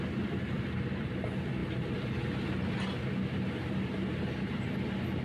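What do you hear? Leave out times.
Kobelco crawler excavator's diesel engine running with a steady low hum.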